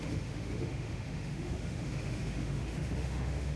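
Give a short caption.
City street traffic: a steady low rumble of vehicle engines running and passing.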